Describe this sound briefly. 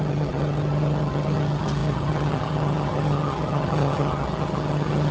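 Ghost train car rolling along its rail with a steady low hum from its drive, and a few short clicks and knocks from the track.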